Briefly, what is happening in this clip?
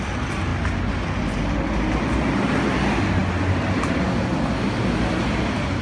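Remote-controlled toy jeep running across a concrete floor, its motor and wheels making a steady rumble and hiss mixed with road traffic noise.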